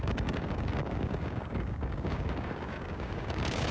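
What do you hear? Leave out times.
Loud wind buffeting a phone's microphone on a speedboat underway.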